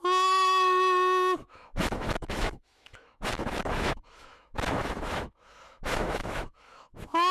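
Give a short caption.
A man imitating a train with his voice through cupped hands.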